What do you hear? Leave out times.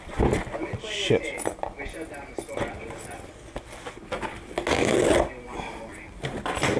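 Hands rummaging through a box of small packaged items.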